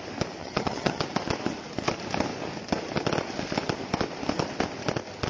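Aerial fireworks display: many shells and multi-shot cakes bursting at once, a dense, continuous run of sharp bangs and crackles several to a second with no pause.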